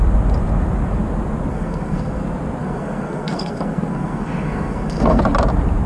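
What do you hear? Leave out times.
Steady low rumble of wind on the microphone, with handling noise from unhooking a bass in a landing net aboard a fishing kayak.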